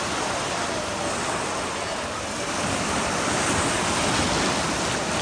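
Sea waves breaking and washing up the beach: a steady rushing noise that swells a little midway and again near the end.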